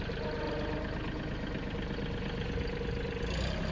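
Mahindra 2126 compact tractor's three-cylinder Mitsubishi diesel engine idling steadily. A short hiss comes about three and a half seconds in.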